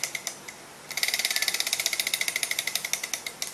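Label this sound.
Stirling engine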